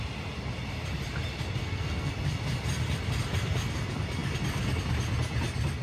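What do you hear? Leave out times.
Container wagons of a freight train rolling past, their wheels clattering on the rails.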